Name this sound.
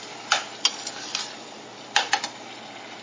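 stirring ladle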